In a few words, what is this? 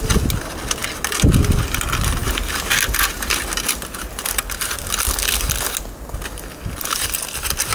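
aluminium foil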